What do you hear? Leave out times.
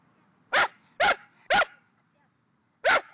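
Large black curly-coated dog barking at close range: nine short, loud barks at irregular intervals, several in quick pairs, each with a brief rise and fall in pitch.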